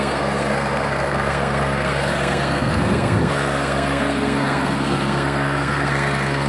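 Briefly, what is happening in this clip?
Mountain rescue helicopter's rotor and turbine engine running steadily, hovering low over the slope during a rescue.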